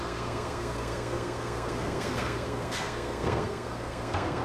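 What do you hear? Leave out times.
Dishes and plastic dish racks clattering and knocking as they are handled, irregular knocks over a steady low machine hum.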